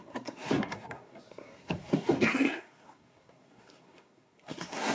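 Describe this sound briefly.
Old wooden drawers and a trunk being pulled open and handled.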